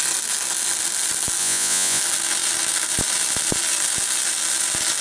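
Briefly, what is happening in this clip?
MIG welding on steel plate: a steady crackling sizzle from the arc, with frequent sharp spatter pops.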